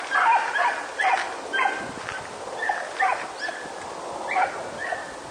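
A pack of hunting dogs yelping in the brush as they work a rabbit. Short, high, repeated yelps come about every half second to a second and grow fainter and sparser toward the end.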